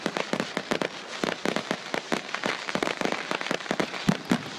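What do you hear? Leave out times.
Fireworks finale barrage close to the launch site.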